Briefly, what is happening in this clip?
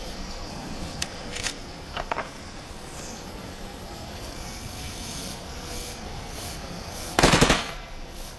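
Steady outdoor background noise with a few short, high, falling bird chirps.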